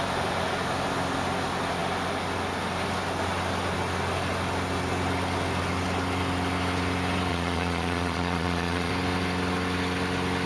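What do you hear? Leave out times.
Laser 230 aerobatic monoplane's piston engine and propeller running steadily under a heavy rush of wind noise.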